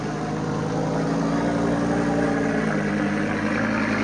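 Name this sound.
car engine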